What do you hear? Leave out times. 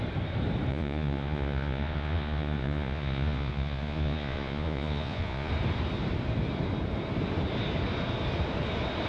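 Airbus A380's four turbofan engines running at low thrust as the jet taxis: a steady, unchanging jet rumble with a thin high whine riding on top.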